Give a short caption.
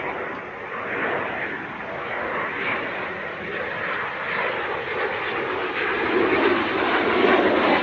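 Kawasaki T-4 jet trainer's twin turbofan engines on landing approach: a steady jet roar that grows louder as the aircraft closes in.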